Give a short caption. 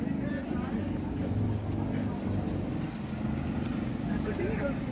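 Steady low engine rumble of street traffic, with faint background voices.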